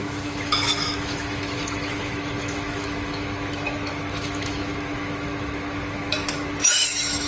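Milk pouring from a glass bowl into a nonstick pan, over a steady hum from the induction cooktop. About six and a half seconds in comes a sharp glass clink, followed by a few lighter clinks, as the spoon knocks against the glass bowl.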